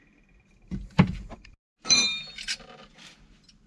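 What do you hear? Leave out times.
Knocks and metallic clinks of grips and brass fittings on a small water-heater expansion vessel, with water trickling into a sink.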